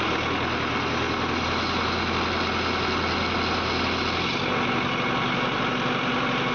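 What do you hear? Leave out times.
Diesel engine of an ACE hydra crane running steadily while its hydraulic boom is raised and telescoped out.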